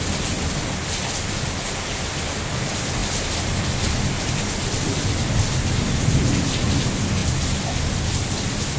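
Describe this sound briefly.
Steady heavy rain falling.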